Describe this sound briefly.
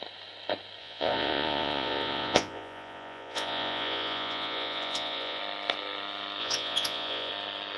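Grundig Satellit 6000 portable radio receiver hissing with static while being tuned, over a steady low hum.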